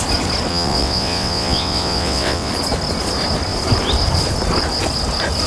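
Crickets singing in a steady high-pitched trill, over a low rumble.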